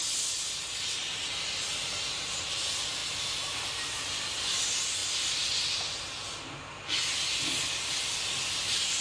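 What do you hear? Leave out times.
Steam locomotive 93.1420 starting a train: a long steady hiss of escaping steam.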